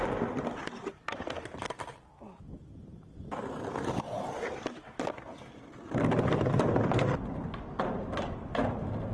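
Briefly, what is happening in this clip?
Skateboards in a run of short clips: urethane wheels rolling over concrete and wooden boards, broken again and again by sharp cracks of tail pops, board slaps and landings.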